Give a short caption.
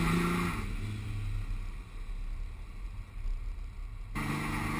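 Cummins inline-six turbo-diesel of a Dodge Ram 2500 held at high revs during a burnout, with the hiss of the spinning rear tyre.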